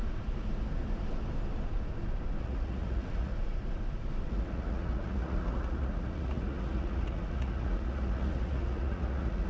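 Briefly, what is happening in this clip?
Steady road and engine noise heard from inside a moving car.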